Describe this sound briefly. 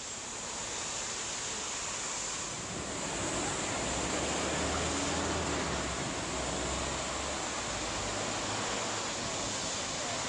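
City street traffic noise: a steady wash of passing road vehicles.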